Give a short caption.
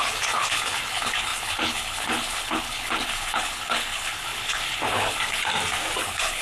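Sliced onions sizzling as they drop into hot rice bran oil in a steel kadhai, with a spatula scraping and clicking against the steel plate and pan as they are pushed in and stirred. The sizzle starts at once and holds steady, broken by short sharp clicks.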